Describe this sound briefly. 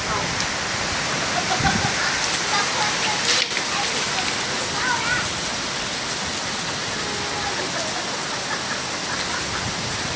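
Steady heavy rain falling in a rainstorm.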